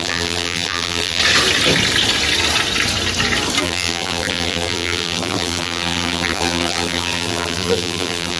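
Bánh xèo frying in deep oil in metal woks: a steady sizzle full of small crackles, with a few clinks of a metal spatula against the wok.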